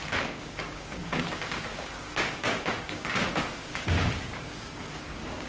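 A run of sharp knocks and thumps from performers moving on a stage, bunched between one and a half and three and a half seconds in, the loudest a heavy thud about three and a half seconds in.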